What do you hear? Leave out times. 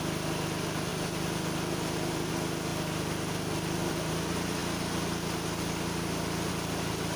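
Small 6.5 hp engine driving a homemade chainsaw mill, running steadily at an unchanging pitch.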